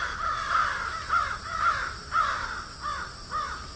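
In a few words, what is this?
animal call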